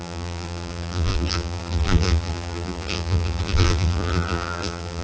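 Typing on a computer keyboard: scattered, irregular keystrokes while a username and password are entered.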